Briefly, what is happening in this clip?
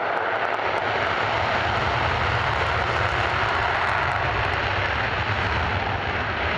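F-35 fighter jet engines running, loud and steady.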